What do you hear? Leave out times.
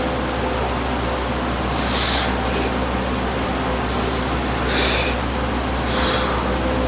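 A man's short, heavy breaths, about nine at irregular intervals.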